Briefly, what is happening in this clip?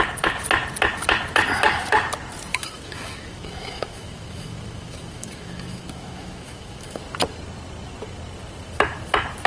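Knife blade carving a wooden bow-drill spindle, taking off shavings to remove a belly in it: runs of quick, sharp strokes in several bursts with pauses between.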